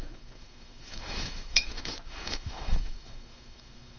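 A few light taps and clinks of a watercolour brush against the painting gear, one of them with a short high ring a little under two seconds in.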